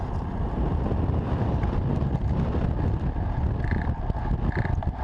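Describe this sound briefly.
Wind and road noise on the microphone of a camera mounted on a moving road bike: a loud, steady low rumble.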